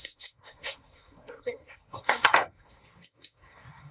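Steel bonsai scissors clinking and rattling against a wooden tool tray as they are picked up and handled: a scatter of sharp clicks, loudest in a quick cluster about halfway through.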